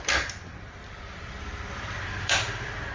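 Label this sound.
plug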